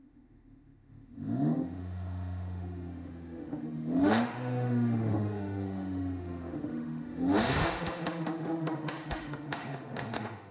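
Seat Ibiza FR's turbocharged engine through an aftermarket valvetronic muffler and downpipe: idling, then revved three times, held at raised revs between the blips. After the third blip comes a fast run of sharp exhaust crackles as the revs fall back to idle near the end.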